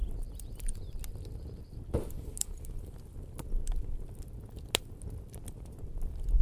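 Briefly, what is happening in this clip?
Wood fire crackling with scattered sharp pops as coals are worked around a cast-iron Dutch oven.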